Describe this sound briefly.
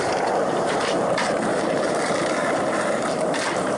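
Skateboard wheels rolling over asphalt in a steady loud roar, with a few sharp clacks of the board.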